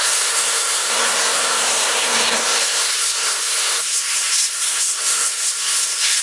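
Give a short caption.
Small electric pressure washer running under load, its motor humming steadily, with the hiss of the high-pressure water jet spraying against concrete bricks.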